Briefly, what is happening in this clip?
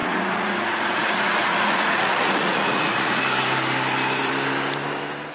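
McLaren MP4-12C's twin-turbo V8 pulling away down the road with a loud, steady exhaust note over passing traffic.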